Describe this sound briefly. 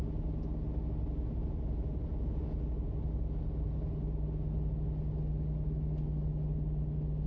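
Plymouth Scamp cruising at steady highway speed, heard from inside the cabin: a loud, even drone of engine and road noise with a steady low hum.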